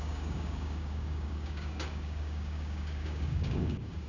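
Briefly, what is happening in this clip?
Diesel engine of a medium bus running at low speed with a steady low hum as it creeps over a ferry's steel loading ramp, with scattered clanks.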